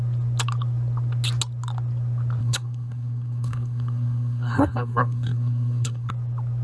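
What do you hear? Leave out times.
Mouth sounds of someone eating a hard-candy lollipop: scattered sharp clicks and wet smacks.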